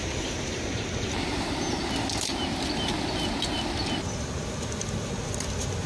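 Steady rushing outdoor background noise, with a few sharp clicks, the loudest about two seconds in, and a handful of short high chirps just after it.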